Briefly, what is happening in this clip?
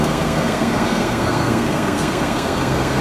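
Steady low hum of a vehicle engine running, its pitch shifting slightly now and then.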